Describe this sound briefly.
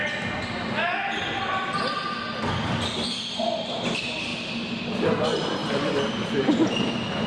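Indoor basketball game sounds: the ball bouncing on the court and players' voices, echoing in a large gym.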